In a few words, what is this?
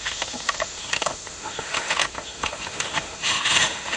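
door latch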